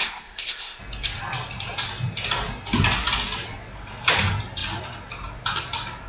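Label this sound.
computer keyboard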